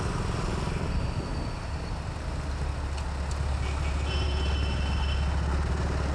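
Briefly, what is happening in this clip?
Motorcycle engine running at low speed in slow city traffic, with the steady noise of surrounding vehicles.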